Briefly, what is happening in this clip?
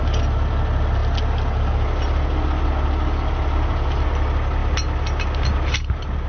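Heavy rotator tow truck's diesel engine idling with a steady low rumble, with a few sharp metallic clinks from the lifting chains and snatch block being handled.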